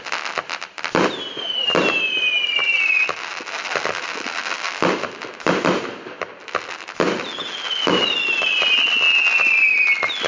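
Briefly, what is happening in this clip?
100-shot 'Colorful World' fireworks cake firing shot after shot.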